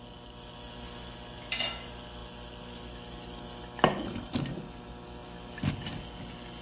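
A steady electrical hum, with a few short knocks as sliced onion and carrot are tipped from a bowl into a nonstick frying pan and pushed in with wooden chopsticks, the oil not yet sizzling.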